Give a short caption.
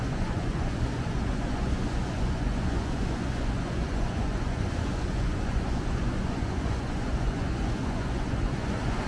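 A waterfall's cascading water rushing steadily, an even hiss and rumble with no breaks.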